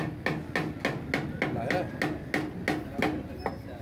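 Rapid, evenly paced metal strikes, about three a second, each with a short ring, with one brief pause near the end.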